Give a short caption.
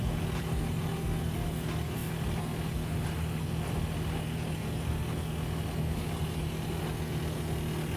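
Motorized tricycle's engine running steadily at road speed, with road and wind noise, heard from inside the passenger sidecar.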